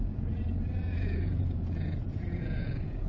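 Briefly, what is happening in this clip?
Steady road and engine rumble inside a moving car's cabin.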